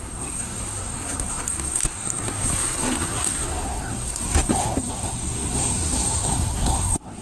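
Motorcycle engine running with a steady low rumble, faint voices behind it, and a sharp knock about four and a half seconds in.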